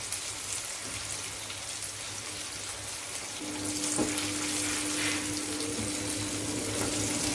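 Flour-battered shrimp deep-frying in hot oil in a wok pan, a steady sizzle as the pieces are stirred with a spatula. A steady low hum joins about halfway through, and the sound cuts off abruptly just before the end.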